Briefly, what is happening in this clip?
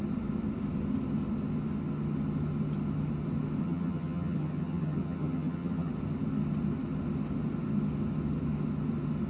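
Steady low drone inside the cabin of a Boeing 737 airliner taxiing, its jet engines near idle, with a steady low hum and no spool-up.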